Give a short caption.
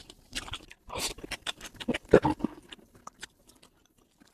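Eating sounds picked up by a clip-on microphone: chewing and slurping of noodles and chopsticks scraping a glass bowl, in bursts of sharp clicks.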